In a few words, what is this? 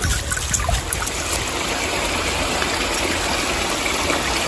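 stream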